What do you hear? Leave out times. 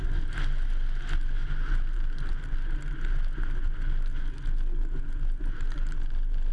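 Ford F-150 pickup driving on snow-covered streets, heard from a camera mounted on its hood: a steady low rumble of engine and road noise, with occasional short knocks.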